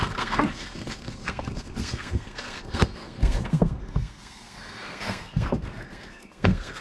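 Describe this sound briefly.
Plastic Viking kayak being handled and lifted onto a car roof rack: several irregular knocks and thumps of the hull against the rack.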